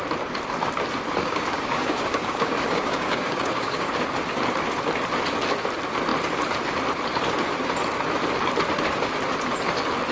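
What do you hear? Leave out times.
Steady rain falling outside an open window, a dense hiss of countless fine drops hitting nearby surfaces.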